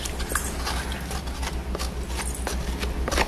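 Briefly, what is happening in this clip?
Steel spoon scraping soft tender-coconut flesh from the shell, with scattered light clicks and taps as the scooped flesh is knocked into a steel bowl, over a faint steady low hum.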